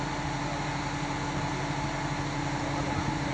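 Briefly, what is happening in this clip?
Mobile crane's engine running steadily as it hoists a chiller unit, a constant machine drone with a few steady hum tones.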